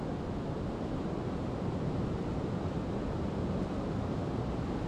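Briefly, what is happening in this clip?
River water rushing steadily, close to the camera, with a low rumble that may be partly wind on the microphone.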